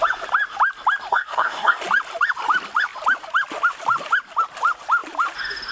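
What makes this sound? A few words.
animal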